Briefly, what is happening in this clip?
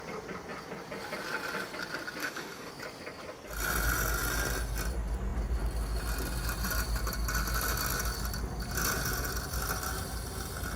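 Battery-powered RoboUP robotic lawn mower running over the grass, its motor giving a steady whine.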